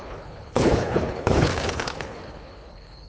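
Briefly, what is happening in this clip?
A consumer fireworks compound cake, the Blackboxx Pyro-Spektakel Level 1 (97 shots of 20 and 25 mm calibre), firing.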